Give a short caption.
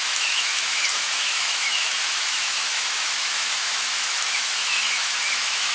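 Steady rain in a rainforest: an even hiss with scattered sharp drip ticks, and faint high chirps in the background.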